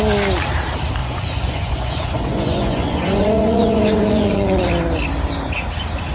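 Cat yowling: long, low, drawn-out calls that slowly fall in pitch. One call ends about half a second in, a long one of about two and a half seconds comes in the middle, and another begins near the end. These are the warning yowls of a cat that feels threatened.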